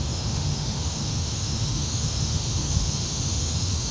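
Steady high-pitched insect chorus with a low steady hum underneath.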